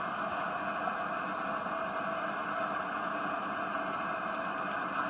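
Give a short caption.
Steady underwater ambience: an even hiss with faint scattered clicks.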